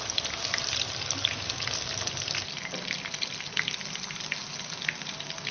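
Batter-coated fish pieces deep-frying in hot oil in a pan: a steady sizzle with many small crackles and pops.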